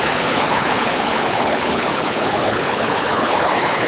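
Steady rushing, water-like noise filling a large indoor swimming pool hall, with faint voices of bathers under it.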